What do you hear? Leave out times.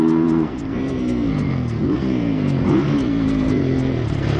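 Yamaha motocross bike engine at full race pace, heard close up from on the bike, revving up and falling back again and again as the rider accelerates, shifts and corners.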